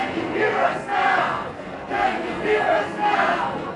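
A crowd of protesters chanting a short slogan together, the phrase coming round again and again about once a second.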